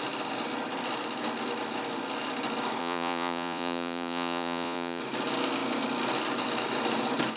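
Drill press running, its small twist bit boring into a block of high-density polyethylene. The motor noise is steady, gets louder for the last couple of seconds as the bit cuts in, then cuts off suddenly.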